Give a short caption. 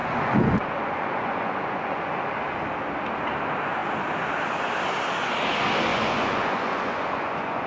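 Road traffic noise.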